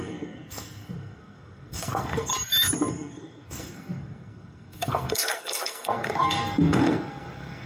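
Automatic tube filling and sealing machine running: clusters of metallic clicks and clunks from its indexing turntable and trimming station, coming about every two and a half seconds, with the loudest clunk near the end.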